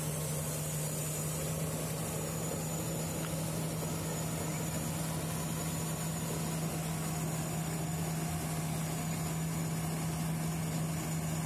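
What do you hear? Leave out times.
Kartar tracked rice combine harvester running steadily while cutting paddy: its diesel engine and machinery give a constant drone with a strong, even low hum.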